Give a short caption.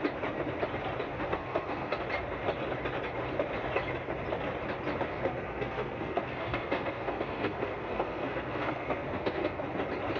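Hunslet narrow-gauge steam locomotive running along the line, heard from its own footplate: a steady clatter of wheels on the rails mixed with the working of the engine.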